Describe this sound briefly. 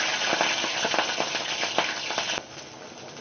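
Food going into hot oil in a pan on a gas stove.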